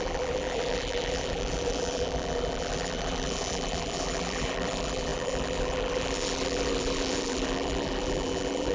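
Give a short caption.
Cessna Citation Sovereign business jet taxiing, its twin turbofan engines running at low power with a steady whine and several held tones over a broad rush.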